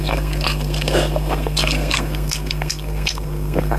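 A person chewing a mouthful of noodles, with irregular wet mouth clicks and smacks a few times a second.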